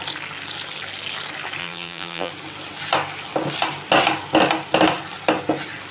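Silicone spatula stirring and scraping thick, nearly dry khoya around a nonstick kadhai on high flame. The strokes are irregular over a steady hiss, and get louder and quicker about halfway through. The milk solids are at the drying stage, pulling away from the pan.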